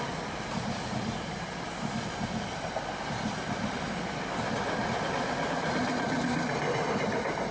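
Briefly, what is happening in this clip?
NJ Transit electric commuter trains passing through a station at speed, with a steady rumble and clatter of wheels on rail.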